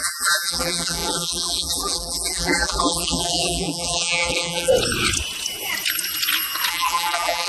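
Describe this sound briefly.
Close-up wet eating sounds: chewing and lip smacking with many sharp mouth clicks, as chicken heads and rice are eaten by hand.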